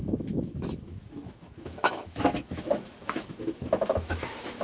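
Wind on the microphone for about the first second, then a string of irregular knocks and clunks as someone climbs down a sailboat's wooden companionway steps into the cabin.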